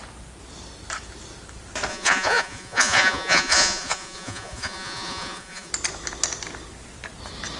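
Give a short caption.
Scattered light metal clicks and ticks of a hex key turning the screws of a Barkbusters VPS aluminium bracket clamp on a motorcycle handlebar, snugging the screws down. The clicks come irregularly.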